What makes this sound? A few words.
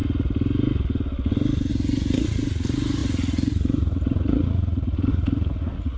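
motorcycle engine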